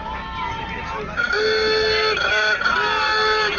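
A car horn honking at a steady pitch: one long blast about one and a half seconds in, two quick toots, then another long blast and a short one near the end, over people talking.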